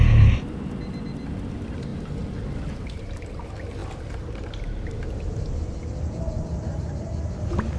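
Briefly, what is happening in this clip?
Outdoor ambient noise fading in.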